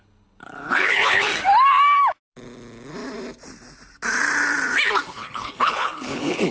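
A small chihuahua growling and snarling angrily in two loud spells, the first rising into a high held whine, with a quieter gap between them.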